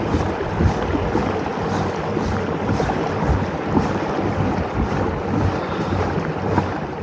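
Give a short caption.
Wind buffeting the microphone, with water splashing against the hull of a moving kayak.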